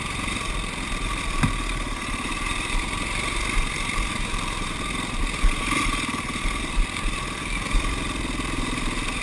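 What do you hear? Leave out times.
KTM dirt bike engine running under way on a rough dirt trail, with a few sharp knocks as the bike hits bumps.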